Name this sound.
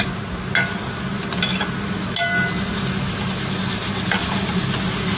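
stirring spoon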